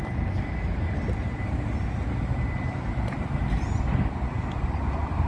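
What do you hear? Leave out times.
Canada geese honking a few times over a steady low rumble.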